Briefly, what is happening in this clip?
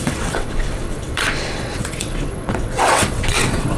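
A sealed trading-card hobby box being slit open with a small blade and its cardboard lid pulled open: scratchy slicing, tearing and rustling with small clicks of cardboard.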